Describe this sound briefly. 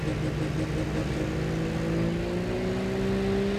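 Super stock diesel pulling truck's engine running hard under load.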